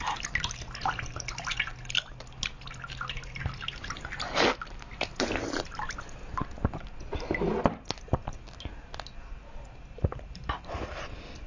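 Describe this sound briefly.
Wet eating sounds from a soft, translucent jelly-like food.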